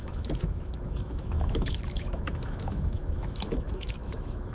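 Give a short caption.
Water slapping and splashing irregularly against the hull of a small boat moving across choppy sea, over a steady low rumble.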